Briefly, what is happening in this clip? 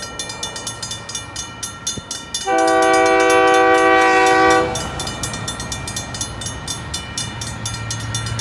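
Railroad crossing bells ringing in a rapid steady clang while the approaching Napa Valley Wine Train's locomotive sounds its multi-chime horn in the grade-crossing signal: two long blasts, a short one.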